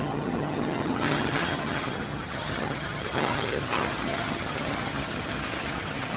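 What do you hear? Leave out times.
Wooden roller coaster train rolling out of the station and up the lift hill.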